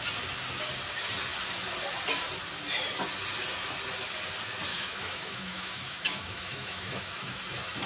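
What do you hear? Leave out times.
Fresh greens sizzling in a large wok over a wood fire: a steady hiss, broken by a few short clatters.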